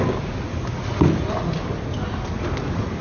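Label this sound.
knock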